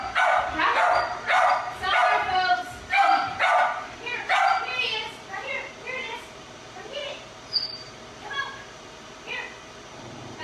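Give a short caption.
A dog barking over and over.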